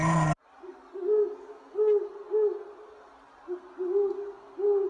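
Owl hooting: a series of short, low hoots, many in quick pairs. It starts just under half a second in, after a louder sound with falling pitch is cut off abruptly.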